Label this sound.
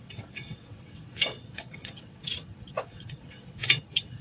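locking pliers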